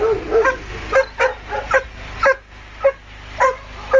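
Hound barking repeatedly: a few whining yelps at the start, then about ten short, sharp barks roughly two a second.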